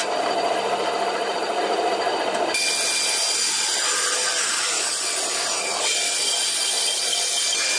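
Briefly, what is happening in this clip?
A utility knife scraping and scoring through a paper template on a wooden bench.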